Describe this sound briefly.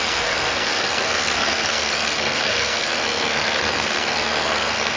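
Bosch GBH 36V-Li Compact cordless SDS rotary hammer drilling into a concrete block. A couple of brief starts come first.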